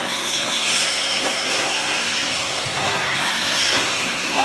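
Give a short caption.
Radio-controlled off-road cars racing on a dirt track, their motors whining in a high pitch that rises and falls with throttle, over the chatter of voices in a large hall.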